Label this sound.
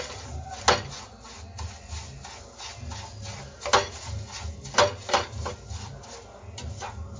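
spatula stirring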